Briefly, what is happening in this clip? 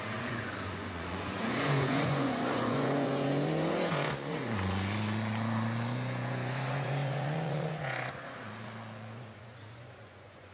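Classic rally cars passing at speed on a stage.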